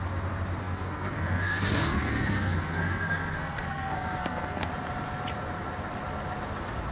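A car engine idling, heard from inside the car as a steady low rumble. A faint whine rises about a second in, then slowly falls and levels off, with a short hiss near its peak.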